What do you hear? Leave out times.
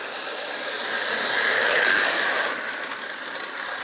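Homemade wooden racing carts on ball-bearing wheels rolling fast down an asphalt road.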